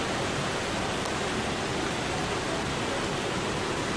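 Steady, loud hiss of heavy rain, heard all through. A single sharp click sounds about a second in.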